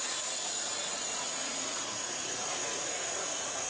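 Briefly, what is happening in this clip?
Small electric 4-channel radio-controlled helicopter flying, its motor and rotor whirring steadily.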